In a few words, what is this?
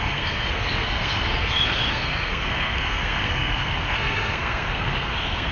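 ambient noise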